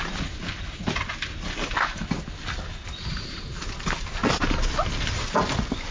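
A few sharp knocks and clatters, about two, four and a half and five and a half seconds in, with footsteps on a dirt campsite as camping gear is carried and handled.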